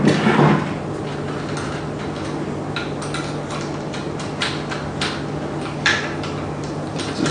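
Small metallic clicks and ticks of hex bolts being turned into a rifle's magazine well with an Allen key, with a louder handling knock about half a second in.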